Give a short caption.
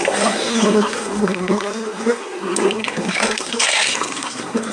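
Flying insects buzzing steadily close by.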